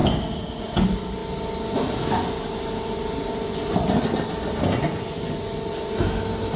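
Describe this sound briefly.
Metal roofing-tile roll-forming machine running with a steady hum.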